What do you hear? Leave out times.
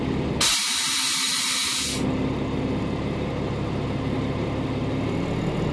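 A stopped vehicle's engine idling.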